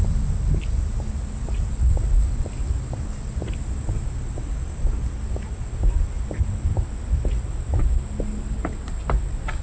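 Insects calling in a steady high-pitched drone, with soft footsteps about twice a second and a low rumble underneath.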